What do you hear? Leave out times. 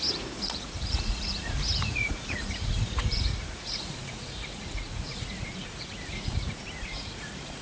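Outdoor ambience.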